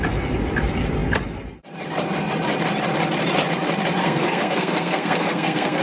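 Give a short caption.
Metal lathe turning a steel tractor rear axle half shaft, the cutting tool taking a cut with a fast, even mechanical clatter as chips come off.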